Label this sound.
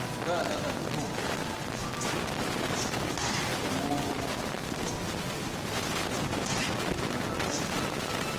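focus mitts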